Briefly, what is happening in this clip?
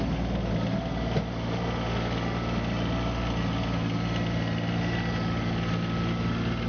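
Kioti CX2510 compact tractor's three-cylinder diesel engine running steadily.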